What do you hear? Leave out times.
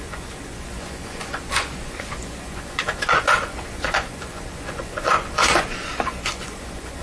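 Irregular sharp clicks and light metallic clatter of a screwdriver and the sheet-metal chassis and boards of a Sony HCD-CP300 micro hi-fi being handled during disassembly.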